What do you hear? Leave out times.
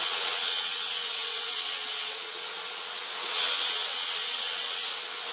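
Hand-held electric angle grinder running at a steady speed while it grinds a small steel part of a door-latch assembly, cleaning up one of its ears. The grinding noise comes and goes in short passes.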